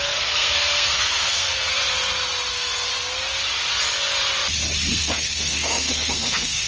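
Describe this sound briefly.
DeWalt angle grinder with a Manpa carbide carving cutter running with a steady whine, cutting texture into finished wood to strip off the stained surface.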